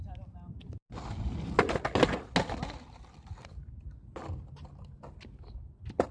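Skateboard on a concrete sidewalk: the wheels rolling over the pavement and the board clacking down on it several times, loudest with three sharp knocks about two seconds in and a few weaker ones later.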